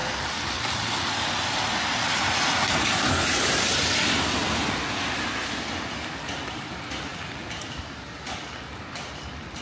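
A road vehicle passing close by in street traffic: its engine and tyre noise builds, peaks about two and a half to three and a half seconds in, then fades away.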